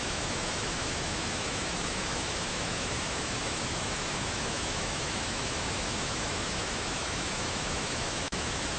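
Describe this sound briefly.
Steady white noise: an even, unchanging hiss, brightest in the high frequencies.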